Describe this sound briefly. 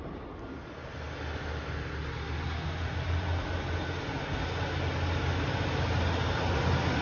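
ScotRail Class 156 diesel multiple unit passing close along the platform. The drone of its underfloor diesel engines and its wheel and rail noise grow steadily louder as it draws level.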